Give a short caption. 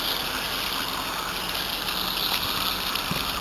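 Loose, seed-like mushroom substrate being stirred with a metal scoop in a steel drum: a steady rustling and scraping.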